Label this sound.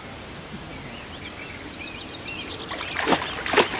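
fish splash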